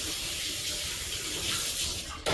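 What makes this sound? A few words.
water tap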